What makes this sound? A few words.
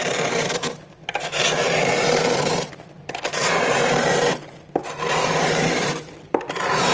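spoon scraping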